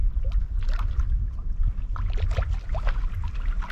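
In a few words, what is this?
water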